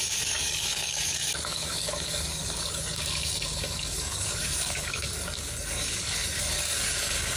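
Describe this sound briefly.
Fish frying in hot oil in a pan over a wood fire, a steady sizzling hiss.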